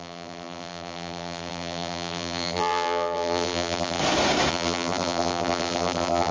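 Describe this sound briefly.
Three diesel freight locomotives running light approach and pass by.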